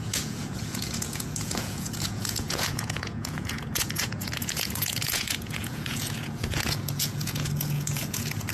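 Foil trading-card booster pack wrappers crinkling in irregular crackles as packs are handled and opened, busiest about halfway through.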